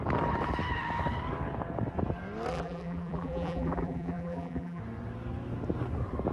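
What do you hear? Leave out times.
BMW M4's twin-turbo straight-six revving up and down as the car drifts, its spinning rear tyres squealing.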